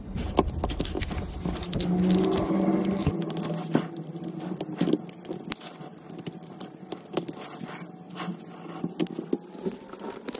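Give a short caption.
Irregular clicking, tapping and scraping of small tools and materials being handled at a workbench.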